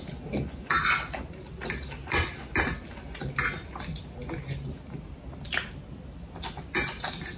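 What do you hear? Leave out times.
Metal fork clinking and scraping on a plate while the last scraps of food are gathered up: irregular, sharp clicks.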